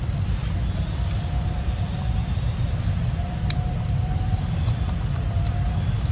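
Steady low rumble of outdoor background noise, with faint short high chirps several times and a few sharp clicks.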